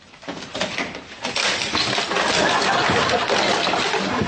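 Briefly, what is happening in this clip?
Scattered bumps and knocks as a man crashes into a wall and falls over a chair.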